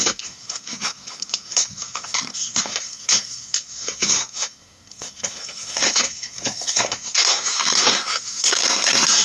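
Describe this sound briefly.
A large sheet of paper rustling and crinkling as hands fold and crease it into an origami figure, in uneven bursts of crackle.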